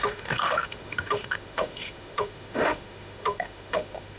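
Foil lid crackling as it is peeled back from a plastic cup of chocolate milk drink, then a series of irregular sharp clicks and short liquid sounds as the drink is poured and drunk.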